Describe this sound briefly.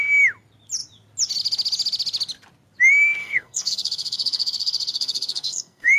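Olive-backed sunbird singing loudly.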